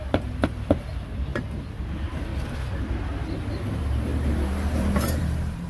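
A cleaver chopping grilled pork on a board, about three strokes a second, stopping about one and a half seconds in. Then the low rumble of a passing motor vehicle builds, is loudest about four and a half seconds in, and eases near the end.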